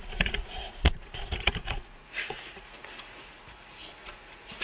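Handling clicks and knocks as the camera is picked up and set down, the sharpest knock about a second in, followed by a brief soft scrape.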